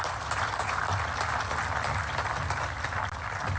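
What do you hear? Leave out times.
Outdoor audience applauding.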